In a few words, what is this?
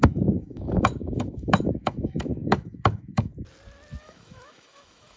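knife chopping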